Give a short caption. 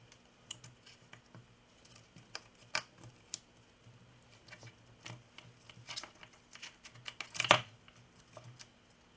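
Hands handling the opened plastic housing and internal parts of a Milwaukee M18 impact driver: scattered light clicks, taps and scrapes of plastic against plastic and against the wooden bench.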